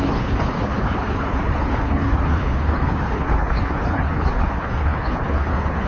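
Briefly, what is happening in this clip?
Steady rumble of road traffic crossing a river bridge.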